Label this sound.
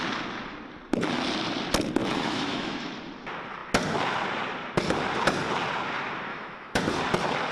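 rifle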